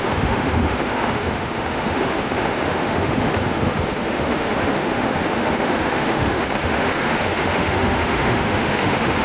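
Heavy rain pouring down steadily, splashing on hard surfaces.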